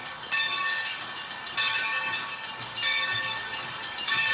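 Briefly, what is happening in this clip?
Steam locomotive 3025 getting under way.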